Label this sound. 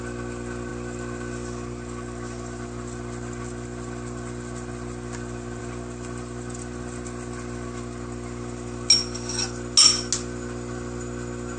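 spoon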